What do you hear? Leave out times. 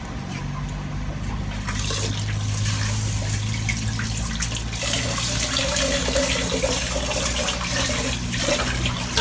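Cloudy rice-rinsing water poured off from an aluminium pot of rice into a plastic basin, a splashing pour that comes and goes in several stretches as the rice is washed. A couple of light knocks, with a low steady hum underneath.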